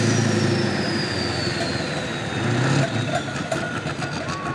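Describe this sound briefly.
A 1999 Ford diesel pickup pulling under full throttle.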